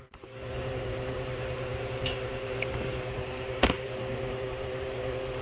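A steady machine hum with two steady tones, like a fan or air conditioner running, and a single sharp click about three and a half seconds in.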